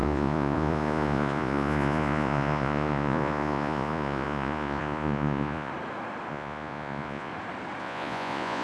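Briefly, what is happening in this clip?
Road traffic noise.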